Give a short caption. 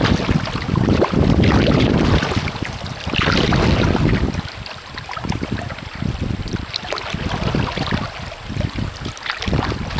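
Kayak paddle strokes splashing and dripping in river water, coming in an uneven run, with low rumbles of wind buffeting the microphone.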